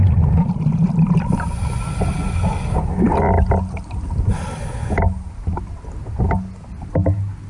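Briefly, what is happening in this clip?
Scuba diver breathing underwater through a regulator.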